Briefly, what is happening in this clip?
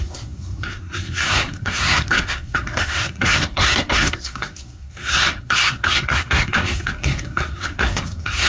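Paper collage work: paper rustling and scraping as a glue brush is worked over the paper.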